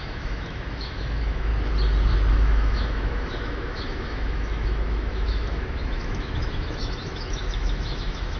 all the mornings of the ... - jun 1 2013 saturday 07:22